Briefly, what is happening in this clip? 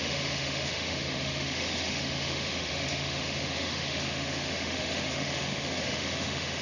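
Steady diesel engine drone of heavy road-train trucks and a road grader crawling past, under a broad noise of tyres and air.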